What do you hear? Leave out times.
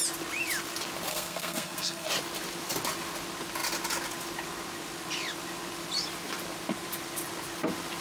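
Young kittens mewing and squeaking in short, high-pitched calls, over a faint steady hum.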